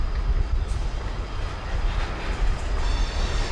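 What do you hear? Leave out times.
Canadian Pacific covered hopper grain cars rolling past on the rails, a steady low rumble of wheels and trucks with occasional clicks.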